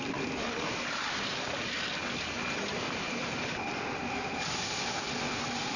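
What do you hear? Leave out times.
Motor-driven stirring kettle running with a steady high whine as its paddle churns hot syrup and peanuts around the stainless steel pot.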